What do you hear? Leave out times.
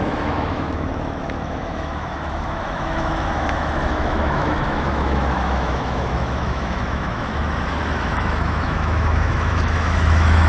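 Road traffic on the highway beside the verge: a steady wash of passing vehicles.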